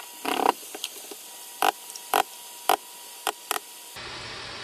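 Condensed cream of mushroom soup sliding out of its can into the Instant Pot's stainless steel inner pot with a soft squelch, then about five short, sharp taps as the can is emptied.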